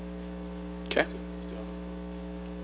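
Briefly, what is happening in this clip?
Steady low electrical mains hum with a ladder of buzzing overtones, running under a lull in the talk.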